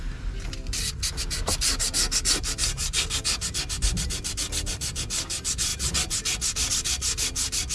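Sandpaper rubbed by hand over the friction face of a 2007 Ford Focus flywheel in quick back-and-forth strokes, several a second, scuffing the still-sound surface before a new clutch is fitted. The strokes start about half a second in and pause briefly near the end.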